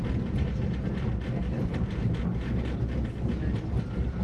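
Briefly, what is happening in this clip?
Passenger train in motion: a steady, loud low rumble of the running train on the rails.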